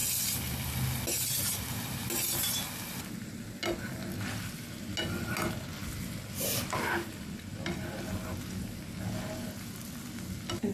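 Metal spatula scraping boiled fusilli off a steel plate into a frying pan, three strokes about a second apart, then short taps and stirring in the pan while the masala sizzles lightly underneath.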